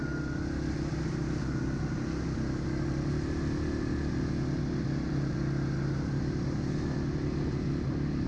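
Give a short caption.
Dirt bike engine running as the bike rides along a dirt trail.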